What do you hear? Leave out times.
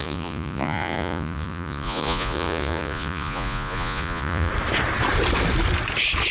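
Hooked wels catfish splashing and thrashing at the surface near the bank while being played on a spinning rod, with low wind and handling rumble.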